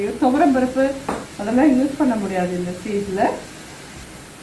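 Finely chopped carrot frying in ghee in a pan with a steady sizzle. A woman's voice talks over it for about the first three and a half seconds, then the sizzle is heard alone.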